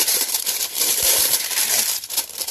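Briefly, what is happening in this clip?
Crinkling and rustling of packaging as a new tin oil lantern is turned over in the hands, with a few soft bumps.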